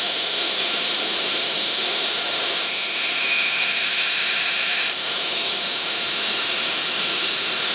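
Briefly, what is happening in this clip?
Belt grinder running with a steel knife blade held against the sanding belt on the flat platen, grinding a flat bevel: a steady, loud hiss of abrasive on steel over the machine's steady hum, with a few brief breaks.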